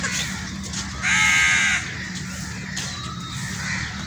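A crow cawing once, a single harsh call of well under a second about a second in. Fainter chirps of smaller birds sound around it.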